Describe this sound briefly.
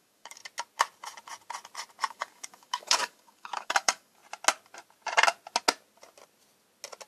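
Small screwdriver working the screws of a plastic Legrand manual fire alarm call point: runs of quick, sharp clicks and ticks in several groups.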